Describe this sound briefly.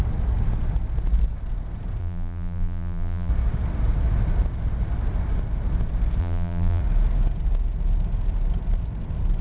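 1969 Cadillac limousine's 472 V8 and tyres heard from inside the cabin while driving.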